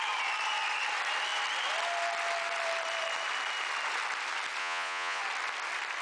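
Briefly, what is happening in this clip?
Concert audience applauding and cheering.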